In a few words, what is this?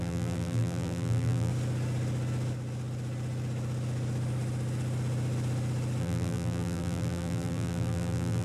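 boat engine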